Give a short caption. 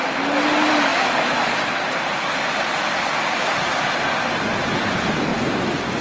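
SUV engine revving up and down in three surges as the vehicle churns through deep mud and water, over a steady wash of tyre and slurry noise.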